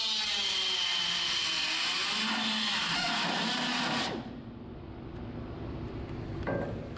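Pneumatic die grinder cutting into steel sheet, its high whine wavering up and down as the bit bites, then shutting off about four seconds in. A short sound comes near the end.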